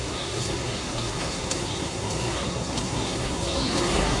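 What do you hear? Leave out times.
Outdoor background of steady traffic hum.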